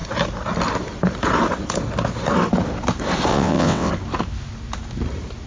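Small blade cutting the clear packing tape on a cardboard box: a run of irregular scratches and taps on the cardboard, thinning out about four seconds in.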